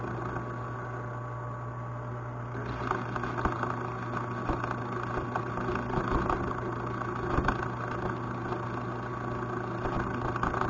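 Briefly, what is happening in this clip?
Metal lathe running steadily at low speed.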